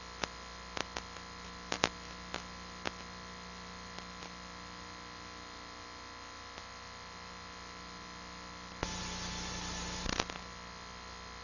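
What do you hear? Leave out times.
Steady mains hum with faint hiss from the blank audio of a VHS tape playing back.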